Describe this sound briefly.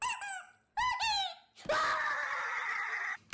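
A man screaming and yelling in short, loud bursts.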